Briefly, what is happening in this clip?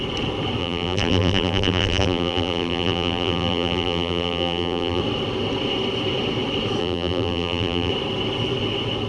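Bicycle descending a rough, patchy lane: a steady rumble of tyres on the road surface.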